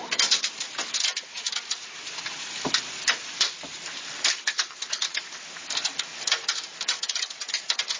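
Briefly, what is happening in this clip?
Hail falling.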